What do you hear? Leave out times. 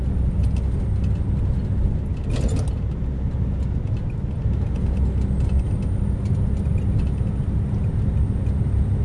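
Car driving, with steady engine and road rumble and small rattles throughout.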